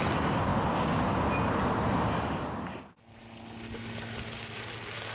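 Riding noise from a moving bicycle: wind rushing over the microphone and tyres on the path, a steady rushing noise that stops abruptly about three seconds in. It gives way to a quieter stretch with a faint steady low hum.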